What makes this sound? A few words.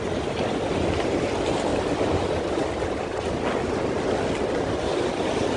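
waves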